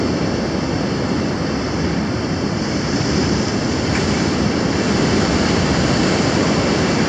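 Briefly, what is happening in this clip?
Ocean surf breaking and washing over lava rocks, a continuous rush of churning water with no pauses.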